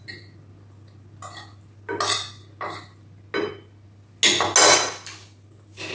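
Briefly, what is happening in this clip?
Spoon and fork clinking and scraping against a ceramic plate while eating: a series of short, irregular clinks.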